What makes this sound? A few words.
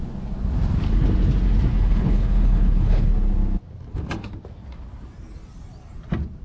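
car exhaust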